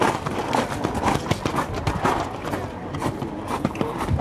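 Hoofbeats of a show-jumping horse cantering on an arena's sand footing: a run of soft, repeated thuds.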